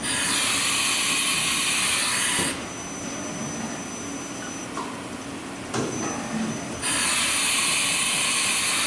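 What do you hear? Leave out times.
1996 Haas VF3 CNC machining center running tool changes with its umbrella-type tool carousel.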